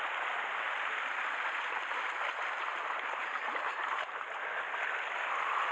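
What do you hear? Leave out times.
Sea water washing and foaming over shoreline rocks at the water's edge: a steady wash of surf.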